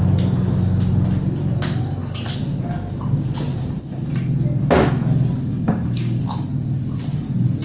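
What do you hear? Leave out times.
An insect chirping in repeated trains of rapid, high-pitched pulses that stop and start, over a low rumble.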